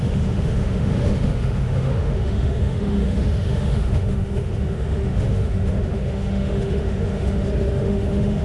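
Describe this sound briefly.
Steady low rumble of wind buffeting the microphone while cycling, mixed with the sound of passing motorcycles and other road traffic.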